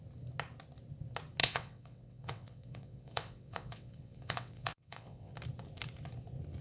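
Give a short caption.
Hinoki cypress wood burning, crackling with frequent irregular sharp pops over a steady low hum.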